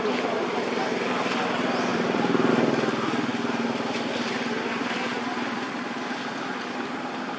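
A motor vehicle's engine passing, growing louder to a peak about two and a half seconds in and then slowly fading.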